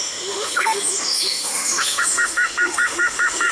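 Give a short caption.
Birds chirping and calling over a steady high insect drone.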